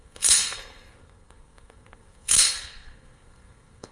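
Two sharp, loud percussive strikes about two seconds apart, each with a short ringing decay, played as accents within a contemporary accordion piece while the accordion rests silent.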